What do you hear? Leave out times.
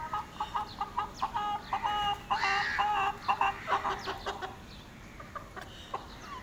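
Chickens clucking and calling on and off.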